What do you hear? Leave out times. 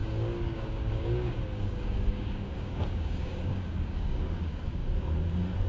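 Outboard motor running on a small aluminium boat in rough, rushing water below a dam spillway, with water splashing against the hull and wind on the microphone.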